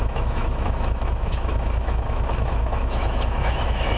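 Fishing boat's engine running underway, a steady low rumble with an even wash of noise over it.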